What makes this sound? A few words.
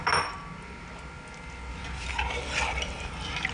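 ladle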